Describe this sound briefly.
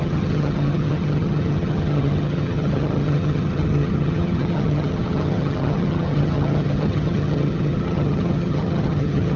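Royal Enfield Interceptor motorcycle's parallel-twin engine running.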